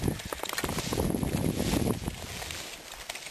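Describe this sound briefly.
Skis or snowboard edges scraping and hissing over packed, groomed snow during a fast descent through turns.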